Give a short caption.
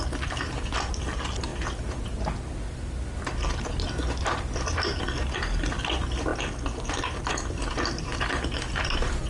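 Close-up eating sounds.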